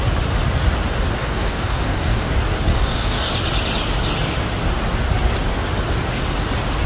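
Steady hiss of heavy rain falling on the reservoir's water surface and the vegetation around it. About two and a half seconds in, a short high trill sounds for just over a second.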